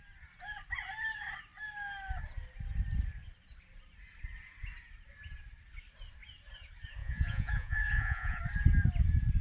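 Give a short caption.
Rooster crowing and chickens clucking among many small birds chirping.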